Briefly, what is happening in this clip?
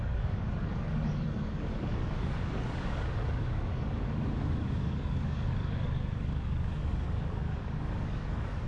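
Motorbike under way, a steady low rumble of engine, wind and road noise.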